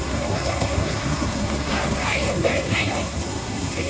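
Indistinct voices about halfway through, over a steady low rumble.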